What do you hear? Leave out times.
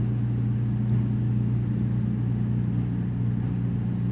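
Computer keyboard typing and mouse clicks: scattered single keystrokes.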